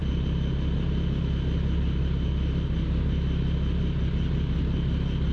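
Fire truck engine running steadily at a constant speed, driving the pump that feeds the fire hose, with a faint high steady whine. It comes in abruptly just after the start.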